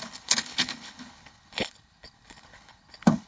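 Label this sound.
chopping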